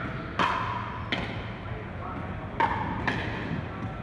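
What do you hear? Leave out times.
Pickleball paddles striking a hard plastic ball during a rally: about six sharp pops at uneven intervals, each with a brief ringing echo in a large hall.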